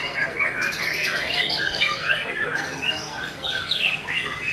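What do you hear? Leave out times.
Many white-rumped shamas (murai batu) singing at once in contest cages: a dense, continuous tangle of fast chirps, whistles and squawky rattles that overlap without a break.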